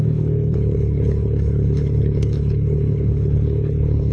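A Suzuki motorcycle engine and a Daihatsu Mira Turbo's 660cc three-cylinder engine idling together as a steady engine hum. There is a click just under a second in, where the engine note shifts slightly.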